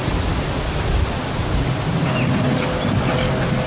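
Dull, irregular hoofbeats of a ridden American Paint Horse gelding moving over sand arena footing.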